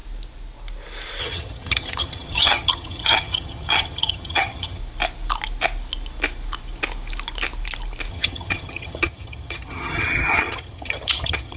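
Sea grapes (Caulerpa seaweed) chewed close to the microphone: a run of small crisp pops and crunches, a few a second.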